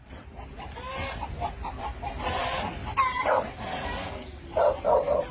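Caged dogs whining and yelping: a string of short, high cries that bend in pitch, with the two loudest yelps about midway and near the end.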